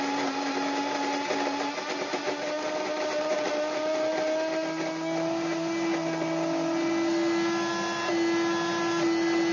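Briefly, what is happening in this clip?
DeLonghi KG79 electric burr coffee grinder running on its finest setting, the motor whine creeping slowly up in pitch as it works through the last few beans; the owner hears it as a slight strain, a stranger noise than usual, from the hopper running nearly empty.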